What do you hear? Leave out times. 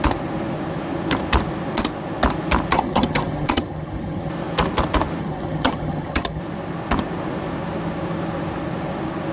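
Keys of a computer keyboard being typed one at a time, unevenly spaced.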